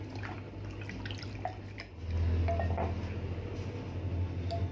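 Wooden spoon stirring a thin milky liquid in a glass bowl, with soft sloshing and light taps of the spoon against the glass. A low hum comes in about two seconds in.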